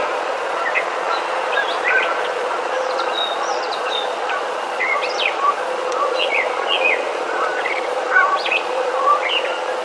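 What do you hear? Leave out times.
An outdoor chorus of many short, high chirping calls, overlapping without a break, over a steady distant background din.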